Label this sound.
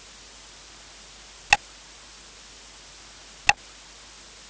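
touchscreen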